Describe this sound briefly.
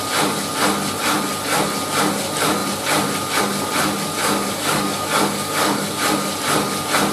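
Siemens Siwamat IQ 716 front-loading washing machine in its wash cycle: the drum turns and the wet laundry and water swish in a steady, even rhythm.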